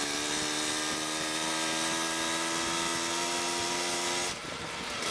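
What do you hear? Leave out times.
Two-stroke moped engine running under way, its pitch slowly climbing as speed builds.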